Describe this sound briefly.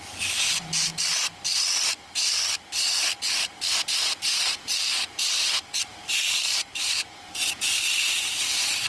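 Abrasive strokes rubbing across wood.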